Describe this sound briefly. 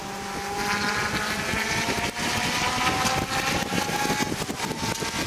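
Mitsubishi Lancer's engine, heard from inside the cabin, at light throttle through a corner.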